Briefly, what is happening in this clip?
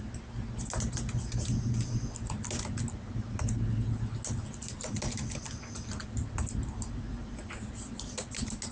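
Computer keyboard being typed on: irregular runs of key clicks over a low steady hum.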